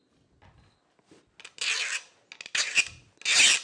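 A hand file scraping across a piece of quenched rebar in three strokes, about a second apart, the last the loudest. The file is still skating on the steel but feels a little more grabby maybe, a sign that the quench has hardened it.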